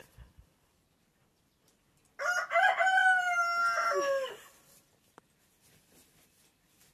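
A single long, loud animal call lasting about two seconds, mostly held on one pitch and falling away at the end.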